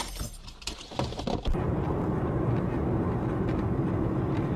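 Three sharp bangs in quick succession a little over a second in, then steady vehicle driving noise.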